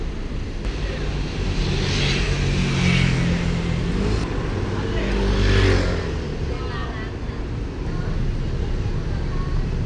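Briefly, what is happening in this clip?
City street ambience: cars passing, with people talking nearby.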